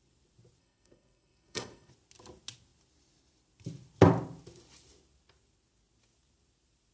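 Handling noises from a small flexible USB LED stick lamp: a few knocks and rustles of its plastic on the desk, the loudest a single thunk a little past three and a half seconds in.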